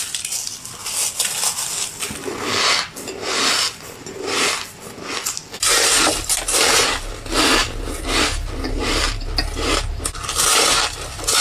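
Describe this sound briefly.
Bites and chewing of soft, powdery white snowflake ice: a run of close, crisp crunches.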